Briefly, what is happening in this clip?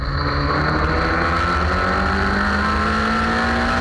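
Race car engine at full throttle on track, its pitch climbing through the revs and dropping back at each upshift.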